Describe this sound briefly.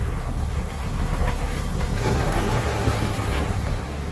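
A 2020 Land Rover Defender's engine running at a low, steady speed as the SUV creeps through tall reeds and into shallow water, with reeds brushing and rustling along its body.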